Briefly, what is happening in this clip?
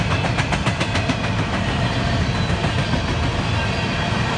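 Covered hopper cars of a CSX grain train rolling past: the steady noise of steel wheels running on the rails.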